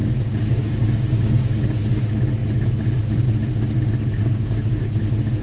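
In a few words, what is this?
engine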